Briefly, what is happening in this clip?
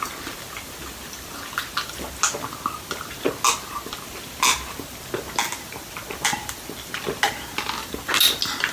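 Close-miked chewing of crunchy hard taco shells, with scattered wet mouth clicks and crackles. A few louder short crunches or bumps stand out.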